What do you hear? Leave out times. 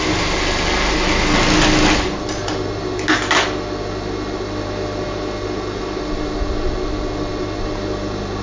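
Industrial sewing machine stitching in three short runs.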